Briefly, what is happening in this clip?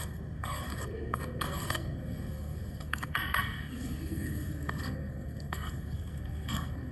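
Straight metal spatula scraping across a measuring scoop to level off soft dental plaster powder.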